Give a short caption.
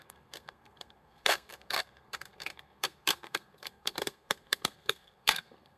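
Freezer tape being peeled and torn off its roll: a run of sharp, irregular crackles and snaps.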